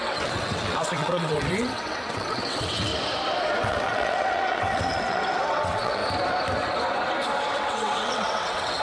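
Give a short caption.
A basketball bouncing on a wooden court during a free-throw routine, with indistinct voices throughout.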